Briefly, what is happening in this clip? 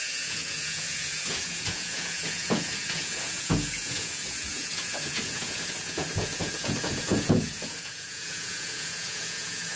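Golden retriever digging in a wet bathtub: rapid bursts of claws scratching and splashing on the tub floor, with two brief pauses.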